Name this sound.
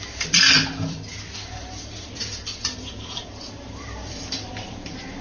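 solvent cement tin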